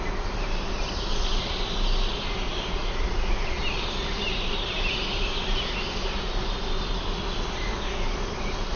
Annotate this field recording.
Comana is a natural reserve habitat 30 kms outside of Bucharest, Romania.